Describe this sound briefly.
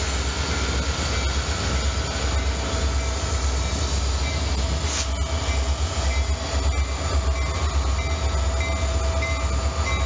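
EMD SD40-2 diesel-electric locomotives, each with a two-stroke V16 engine, running under power as they pass and pull away, with a steady deep rumble.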